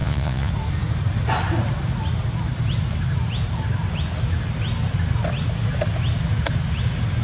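Outdoor ambience: a steady low rumble with a few sharp clicks, and, from about one and a half seconds in, a run of short rising chirps repeated roughly every two-thirds of a second.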